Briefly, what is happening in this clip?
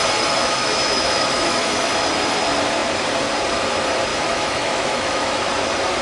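Steady whir of the cooling fans in racks of running network switches and servers: an even rushing hiss with a few faint steady whines held in it.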